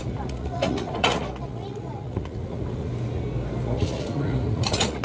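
Restaurant dining-room ambience: background chatter, a few sharp clinks of cutlery and dishes, and a steady low hum.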